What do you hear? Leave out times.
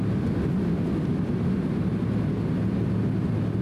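Cabin noise inside a Boeing 767-300 airliner taxiing.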